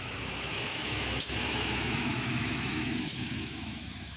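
A motor vehicle passing on the road: its noise swells and fades over a steady hiss. A sharp click comes twice, about every two seconds, loudest of all.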